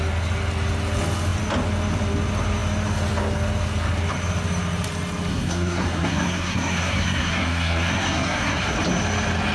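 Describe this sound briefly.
Caterpillar 320B excavator's diesel engine running steadily under load as it digs and loads, with a steady high whine from its hydraulics.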